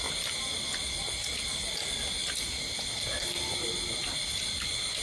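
A steady high-pitched chorus of night insects, over frequent sharp irregular clicks and smacks of people chewing and tearing grilled duck with their hands.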